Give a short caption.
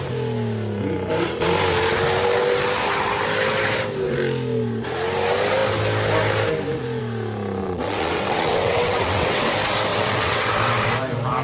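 A 4x4 SUV's engine revved hard again and again as its wheels spin through deep mud.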